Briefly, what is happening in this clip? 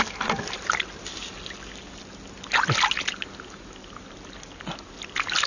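Hands working in shallow muddy water and wet mud: scattered drips, trickles and small squelches.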